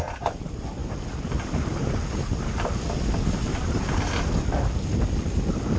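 Wind buffeting the microphone of a camera on a 49er skiff's foredeck, a loud steady rumble, with water rushing and splashing against the hull as the boat sails.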